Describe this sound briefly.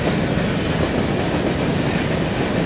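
Freight train of covered hopper cars rolling past: a steady rumble of wheels on rail, with sharp clicks now and then as the wheels cross the rail joints.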